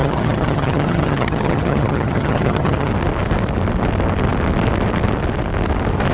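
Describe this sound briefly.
Quadcopter drone's motors and propellers running steadily, heard through the GoPro mounted on the drone, with wind noise on the microphone. The low hum shifts slightly in pitch a few times.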